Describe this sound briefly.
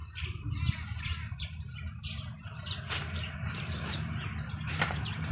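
Small birds chirping, many short high calls one after another, faint, over a low steady hum.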